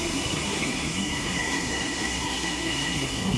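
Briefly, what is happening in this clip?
TransPennine Express Class 397 electric multiple unit running past along the platform. Its wheels give a steady rumble on the rails, with occasional thumps, and a faint high whine sits above it.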